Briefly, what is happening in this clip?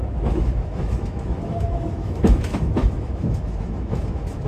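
Heritage railway train running along the track, heard on board: a steady low rumble from the wheels with irregular clicks and knocks from the rails.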